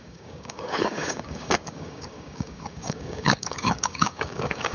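Close-miked chewing of soy-marinated baby octopus, with irregular sharp mouth clicks and crackles as the chewy octopus is bitten and worked between the teeth.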